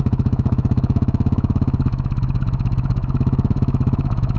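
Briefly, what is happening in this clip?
2021 Husqvarna 701 Supermoto's single-cylinder engine running through a Wings aftermarket exhaust under way on a dirt trail. Its note steps up and down several times as throttle and gears change.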